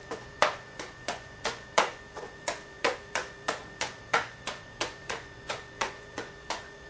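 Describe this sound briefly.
Three juggling clubs juggled in a steady cascade.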